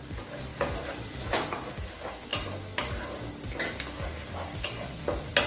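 Blended tomato and onion paste sizzling in oil in a kadai while a spatula stirs it, with irregular scrapes and knocks of the spatula against the pan. It is the tomato being sautéed into the masala.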